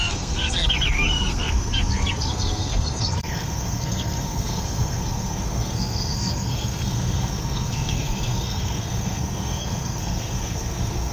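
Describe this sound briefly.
Outdoor ambience of insects trilling in a steady high drone.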